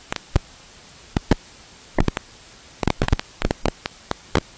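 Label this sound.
bat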